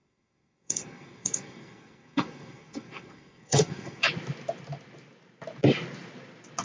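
Typing on a computer keyboard: about nine separate keystroke clicks at an uneven pace, starting about half a second in, two of them louder than the rest.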